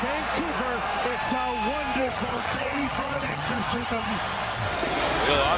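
A hockey TV commentator talking, low in level, over steady background noise.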